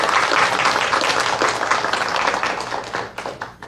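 Audience applauding, many hands clapping at once, dying away in the last second.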